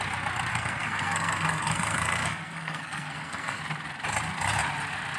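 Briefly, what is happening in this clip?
Ford 6640 tractor's diesel engine running steadily under working load with a harsh exhaust note while the tractor pushes soil with its front dozer blade.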